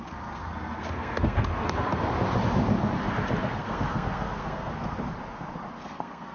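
A road vehicle driving past, its noise swelling to a peak about two and a half seconds in and then fading away, with a few light clicks near the start.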